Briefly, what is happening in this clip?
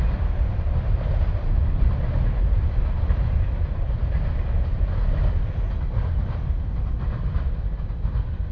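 Freight train's hopper cars rolling over a bridge.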